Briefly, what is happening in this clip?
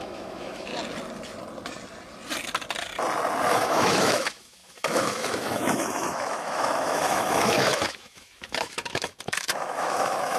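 Skateboard wheels rolling over rough asphalt and concrete, broken by several sharp clacks as boards are popped, flipped and landed. The rolling noise cuts out briefly a few times between clips.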